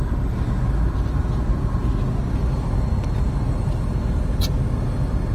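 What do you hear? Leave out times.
Steady low rumble of idling vehicles, heard from inside a stopped car.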